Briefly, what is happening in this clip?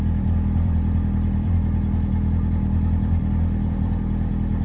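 Evinrude E-TEC 115 HO two-stroke direct-injection outboard motor idling steadily.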